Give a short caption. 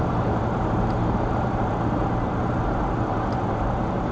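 Steady road and engine noise of a Toyota FJ Cruiser cruising at about 58 mph on a freeway, heard inside the cabin: an even rush of tyre noise over a low engine hum.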